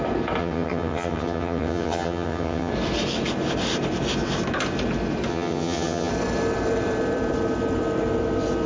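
Desktop PC running on a test power supply, its fans giving a steady whirring hum, with a few light clicks of handling. The machine starting on the test supply is the sign that its own power supply is faulty and fails to switch on.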